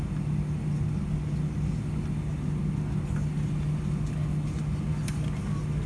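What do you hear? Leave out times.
Steady low drone heard inside the cabin of an Airbus A320-232 on the ground, with its IAE V2500 engines idling, and a constant low hum running through it. A few faint clicks from the cabin stand out here and there.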